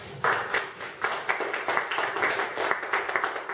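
Audience applauding with hand claps, beginning about half a second in just after the last guitar chord fades.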